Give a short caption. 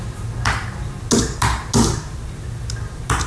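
Slow, irregular keystrokes on a computer keyboard.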